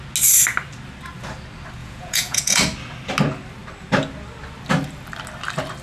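A canned drink poured over ice into a glass, splashing and foaming up, with several short knocks and clinks of the can and ice against the glass.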